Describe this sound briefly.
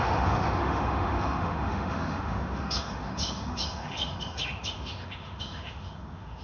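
Birds chirping with short, scattered calls.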